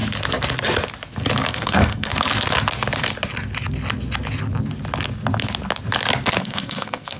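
Plastic packaging crinkling and tearing as hands work open a bubble-wrap bag and a clear plastic sleeve, with irregular crackles throughout. A louder thump comes about two seconds in.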